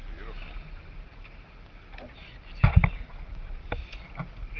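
A few heavy thumps about three seconds in, then a lighter knock a second later, as a landed jack crevalle is handled on a small boat's deck, over steady wind and sea hiss.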